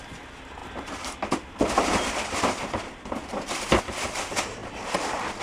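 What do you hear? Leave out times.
Tissue paper rustling and crinkling in a cardboard shoebox, with irregular knocks and taps as shoes are lifted out and set in. The handling comes in a few bursts.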